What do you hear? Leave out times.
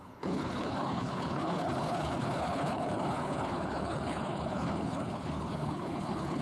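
Tractor diesel engines on the road pulling loaded trailers, led by the Renault 155.54's MWM diesel. The engine grows louder as it comes close and passes.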